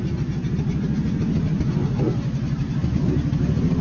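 Can-Am mud ATV's engine running steadily under throttle as the quad pushes through a deep mud hole, with a fast low pulsing exhaust note.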